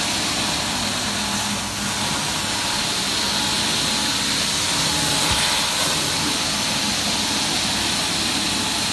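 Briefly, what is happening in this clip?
Zipper carpet extraction wand fed by a Butler truck-mounted extractor, pulling steady vacuum suction through the carpet: a continuous rushing hiss over a steady machine hum.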